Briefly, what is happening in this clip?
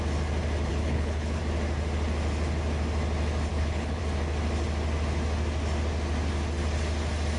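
Large vertical band sawmill running with a steady, loud low drone as its blade cuts through a giant log fed on the carriage.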